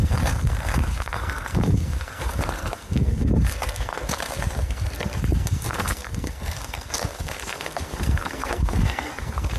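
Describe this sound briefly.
Footsteps crunching and scraping irregularly over loose, rough lava rock, with a low rumble of wind on the microphone underneath.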